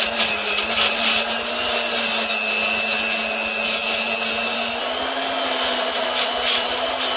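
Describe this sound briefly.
Electric grinder running steadily against steel hull plating, its motor whining over the hiss of abrasion as the metal is cleaned back for welding.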